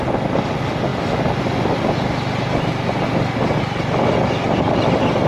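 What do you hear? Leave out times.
Yamaha MT-15's single-cylinder engine running at a steady cruise, heard from the rider's position with road and wind noise.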